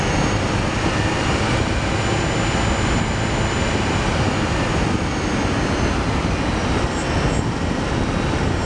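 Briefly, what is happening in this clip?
Vehicle travelling along a road: steady wind and road noise with a low hum, and a faint high whine that slowly rises and falls.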